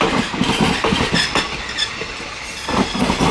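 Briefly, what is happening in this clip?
Indian Railways passenger coaches rolling past at low speed, their wheels clattering over the rail joints.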